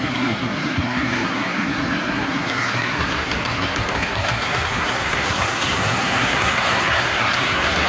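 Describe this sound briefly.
HO-scale model train rolling past on its track.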